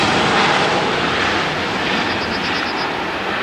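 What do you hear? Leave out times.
Boeing 737-700 twin-jet (a US Navy C-40A) on its takeoff roll at takeoff power, its turbofans giving a broad jet noise with a steady high whine.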